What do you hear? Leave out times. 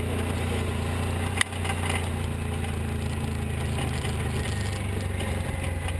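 Polaris RZR XP 900 side-by-side's twin-cylinder engine running while the machine is under way, heard from the cockpit.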